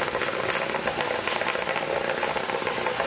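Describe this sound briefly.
A tuned drag-racing truck diesel engine in a Jeep, running loud and steady through its vertical exhaust stacks with a fast, even rattle of firing pulses.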